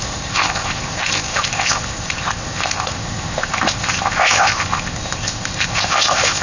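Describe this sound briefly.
Wet mud and muddy water squelching and sloshing as hands and bare feet work through a shallow mud-filled ditch, in irregular short splashes.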